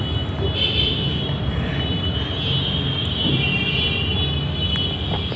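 Steady low background rumble and hiss, with a few faint light ticks.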